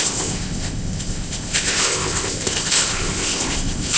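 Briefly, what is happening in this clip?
Hands crushing and crumbling dry red dirt clods into loose, gritty soil: a continuous crunching and crackling with many irregular small crackles.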